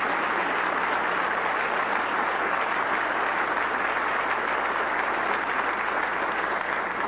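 Audience applauding steadily, with the clapping dying away near the end.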